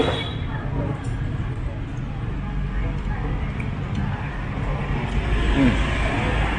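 Steady road-traffic rumble that swells as a vehicle passes close by about five and a half to six and a half seconds in.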